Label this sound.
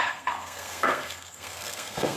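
plastic bag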